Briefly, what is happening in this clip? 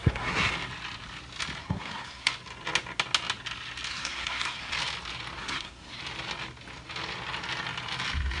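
Long acrylic fingernails scratching and tapping over a refrigerator door's textured surface: a continuous crackly scratching dotted with many sharp little taps.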